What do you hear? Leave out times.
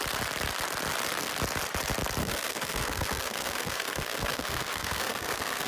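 Strings of firecrackers going off on the ground in a continuous, rapid crackle of bangs that never lets up.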